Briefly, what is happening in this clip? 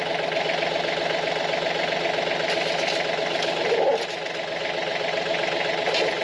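Branson 2515H compact tractor's three-cylinder diesel running steadily while the front loader raises and lowers a load of over 2,000 pounds: a 200-gallon water tote on pallet forks.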